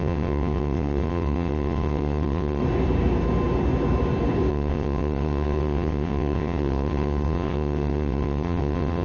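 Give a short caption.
Steady in-flight cabin noise of an Airbus A321neo airliner: a deep, even rush of jet engine and airflow, with a few faint steady high tones running through it.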